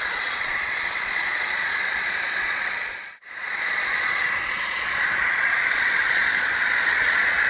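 Compressed air hissing hard from an Indian Railways passenger coach's emergency alarm-chain (chain-pulling) valve, venting brake air after the chain was pulled. It drops out for an instant about three seconds in, then cuts off suddenly near the end as the valve is reset.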